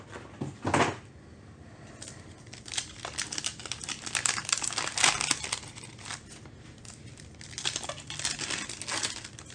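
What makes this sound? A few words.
card pack wrapper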